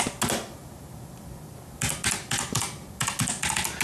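Typing on a computer keyboard: quick runs of keystroke clicks, with a pause of just over a second before two more runs.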